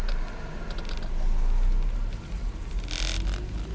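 An old car driving, heard from inside the cabin: a steady low engine and road rumble, with the engine note rising as the car picks up speed about three seconds in. A short hissing noise comes at about the same moment.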